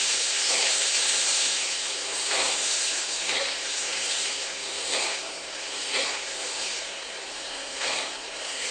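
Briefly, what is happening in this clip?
Small steam tank locomotive moving off slowly with its cylinder drain cocks open: a loud hiss of escaping steam.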